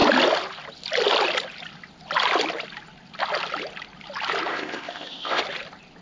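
A person moving through cold lake water, splashing six times at about one a second.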